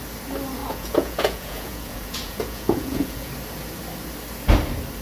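Several light clicks and knocks of spice jars and lids being handled in a kitchen, the loudest near the end, over a steady low background noise.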